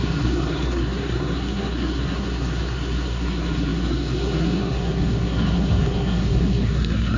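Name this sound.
engine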